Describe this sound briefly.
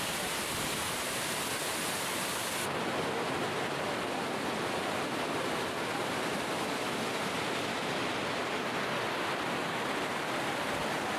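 Mountain waterfall and the rocky stream below it: a steady rush of falling and flowing water.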